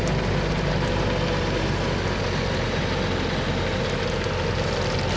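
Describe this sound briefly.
Massey Ferguson tractor's diesel engine running steadily as the tractor drives past with its reversible plough.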